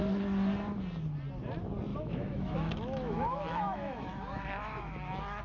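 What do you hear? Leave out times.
Autocross special race car engines running around a dirt track, the engine note falling and rising again as the drivers lift off and accelerate through the course.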